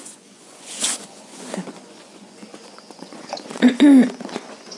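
A person's breathy, close-to-the-microphone sounds with a loud, brief voiced exclamation about four seconds in.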